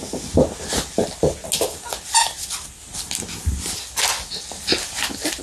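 Blue-and-gold macaw lying on its back being tickled, making faint, scattered short squeaks and grunts amid the rustle of feathers and clothing.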